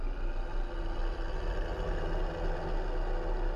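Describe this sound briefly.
Fendt 926 Vario tractor's MAN six-cylinder turbo-diesel running hard, pulling a fully loaded silage trailer.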